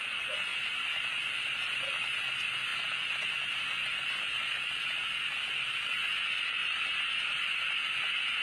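Steady high-pitched hiss with no distinct events.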